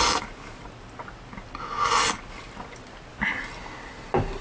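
Slurping soup from a metal cup: one slurp at the start and another about two seconds in, then a single sharp knock on the wooden table near the end.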